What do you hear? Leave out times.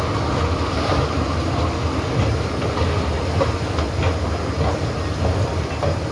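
Steady rumble of an underground metro station.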